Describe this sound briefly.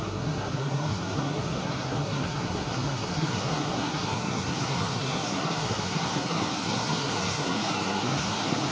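Steady rushing noise of wind on the microphone and water along the hull of a moving passenger boat, with a low drone from the boat underneath.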